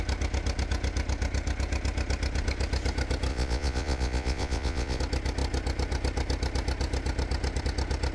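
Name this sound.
tug engine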